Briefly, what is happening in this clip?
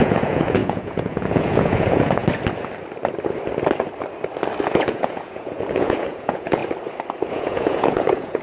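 New Year's fireworks: ground fountain fireworks spraying sparks with a continuous hiss and crackle, peppered with many sharp bangs and pops, swelling and easing in waves.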